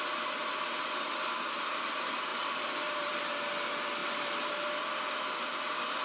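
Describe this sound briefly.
Portable upholstery spot-cleaning extractor (Bissell Spot Clean) running steadily. Its suction motor gives a constant whir with a thin high whine as it draws diluted cleaner back out of a cloth car seat.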